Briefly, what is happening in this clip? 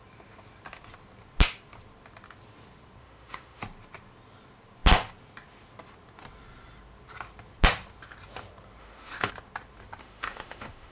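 Plastic retaining clips on a Dell Inspiron 11 3000 laptop's bottom cover snapping loose one by one as a pry tool works around the case edge. The sharp clicks come at irregular intervals, about six loud snaps among many smaller clicks.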